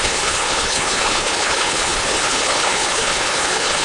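A stream rushing down a small rocky waterfall into a pool, a steady hiss of falling water.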